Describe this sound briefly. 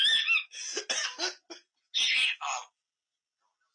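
African grey parrots squawking and calling in a run of high, wavering calls.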